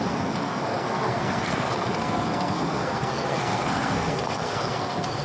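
Water washing and lapping against the hull of a small open boat drifting on a choppy sea, a steady, even wash.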